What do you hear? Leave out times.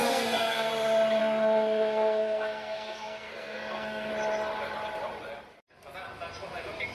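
Formula 1 cars' 1.6-litre turbocharged V6 hybrid engines passing on track, loud, their pitch dropping as they slow and shift down for a corner.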